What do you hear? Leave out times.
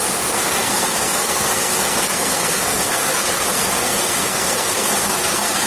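Small creek waterfall pouring into a rock pool: a steady, unbroken rush of falling water.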